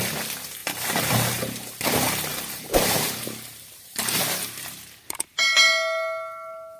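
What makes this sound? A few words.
borewell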